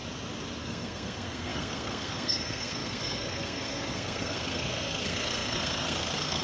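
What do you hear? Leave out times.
Steady traffic and engine noise.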